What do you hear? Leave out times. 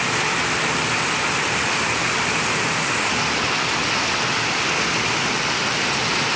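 Heavy rain pouring onto a tin roof: a loud, steady hiss of rain with no letup.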